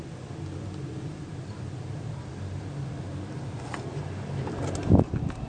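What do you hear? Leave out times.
A car engine running at a steady idle.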